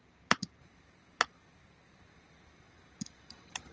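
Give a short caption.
Scattered sharp clicks of a computer mouse and keyboard, about a dozen, some in quick pairs, as text is selected, copied and pasted between two windows.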